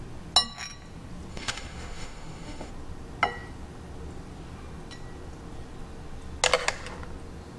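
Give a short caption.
Metal spoons clinking and tapping against a metal ring mold, ceramic plates and a stainless steel pan while food is plated: a string of short, ringing clinks.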